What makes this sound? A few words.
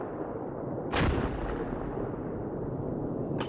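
blast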